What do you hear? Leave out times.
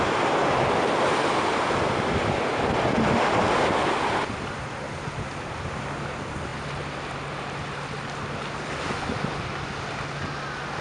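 Small ocean waves breaking and washing on a sandy shore, with wind on the microphone.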